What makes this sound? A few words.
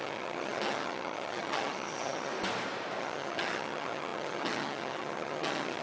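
forging hammer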